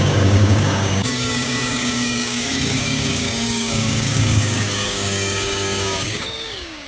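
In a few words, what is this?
angle grinder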